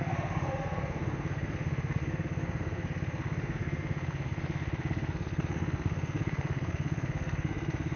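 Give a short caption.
Go-kart engine running steadily as the kart laps the track, heard from the driver's headcam.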